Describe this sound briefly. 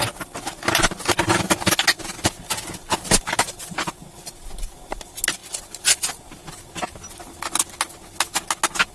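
Quick, irregular clicks and knocks of plastic router and modem casings and hand tools being handled as the units are taken apart with screwdrivers, played sped up.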